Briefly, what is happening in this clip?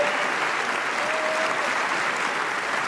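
A large audience applauding steadily. A couple of brief whoops rise above the clapping.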